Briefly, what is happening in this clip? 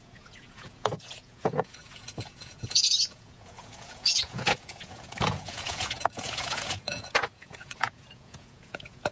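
Wire whisk clinking and scraping against a glass bowl while mixing batter, with irregular knocks and clatter as bowls and utensils are handled and set down.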